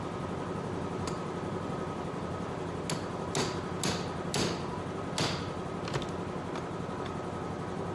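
A hammer striking steel floor-chain parts: five sharp, ringing blows about half a second apart starting a few seconds in, then a lighter tap. A steady mechanical hum runs underneath.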